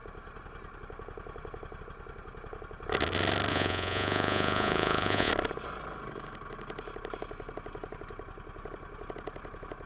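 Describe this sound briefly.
ATV engine idling steadily close by.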